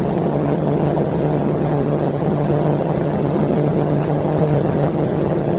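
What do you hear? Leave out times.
Steady cabin noise of an airliner in flight: an even rush of engines and airflow with a low hum underneath, unchanging throughout.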